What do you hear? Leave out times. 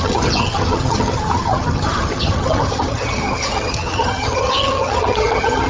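A flock of caged laying hens clucking and calling, many short calls overlapping, over a steady low hum.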